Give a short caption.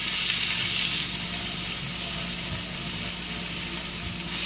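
Marinated meat slices sizzling on the ridged plate of an electric grill.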